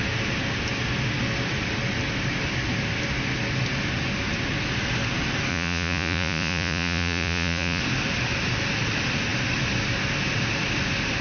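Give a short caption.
Steady whir of equipment-room cooling fans and air conditioning, a constant low hum with a faint steady tone, with a few faint clicks now and then.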